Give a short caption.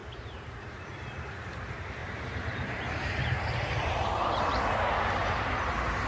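Honeybees buzzing in a dense hum around an opened hive as a frame of brood is lifted out.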